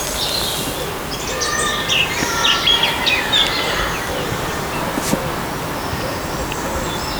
Soundscapes > Nature
20251203 baloo pardal car
baloo, car, pardal